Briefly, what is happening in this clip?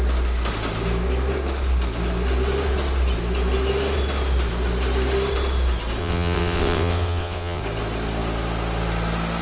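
Toyota GR Corolla's turbocharged three-cylinder engine running with the drivetrain in gear through a newly fitted Kotouc sequential gearbox, the engine note stepping up and down in pitch as the gears change.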